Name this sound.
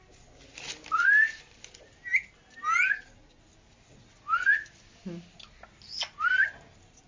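whistle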